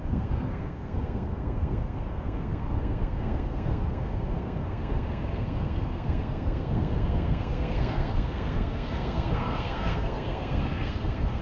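Bombardier Global 7500 business jet's two GE Passport turbofans running at low taxi thrust: a steady rumble with a faint turbine whine that comes up about halfway through as the jet rolls nearer.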